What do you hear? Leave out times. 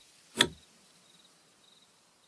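Rotary power tool abrading the rusty metal of the wrench in two long steady runs, with scattered knocks and taps between them.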